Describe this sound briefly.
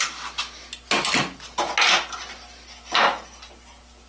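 Irregular clicks, taps and rattles of a steel wire rack and metal pieces being handled and set into a plastic-lined wooden tank.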